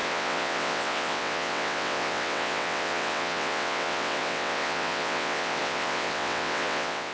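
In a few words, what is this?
stream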